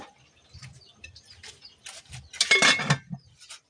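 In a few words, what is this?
pot lid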